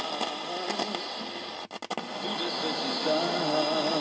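A radio station's broadcast playing through a small transistor radio's loudspeaker. An IF signal is being injected at its detector diode from a second radio. It cuts out briefly about two seconds in. The station coming through shows that the detector and audio stages of the radio under test are working.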